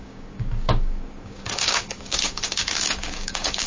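Red metallic foil trading-card pack crinkling and crackling as it is torn open by hand, a dense run of sharp crackles starting a little before halfway, after a single soft tap about a second in.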